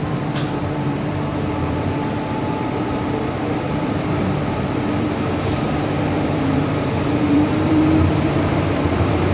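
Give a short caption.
Inside an MTR Island Line M-Train car: the door-closing warning tone.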